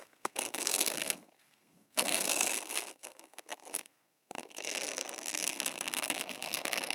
Chemin de sous le Crêt, Châtel, Francia - Scraping frozen ice
Zoom H4N Pro hold closely to the hard surface of snow, scraping it with a piece of it